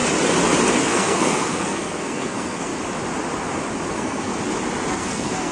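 Sea surf breaking and washing over shoreline rocks: a steady rush of waves that swells about a second in and then settles.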